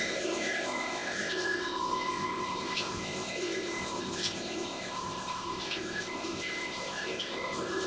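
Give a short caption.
Belt-driven flour mill running steadily, powered by a 22 hp diesel engine through a line shaft and flat belts, with a steady whine over the machinery.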